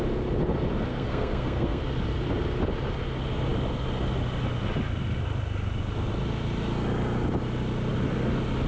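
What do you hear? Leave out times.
A vehicle travelling along a road: its engine runs steadily under continuous road noise, with wind rushing over the microphone.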